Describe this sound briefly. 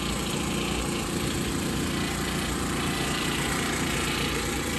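Predator 6500 generator's single-cylinder engine running steadily at an even pitch, enclosed in a shed lined with sound deadening, which makes it a lot quieter.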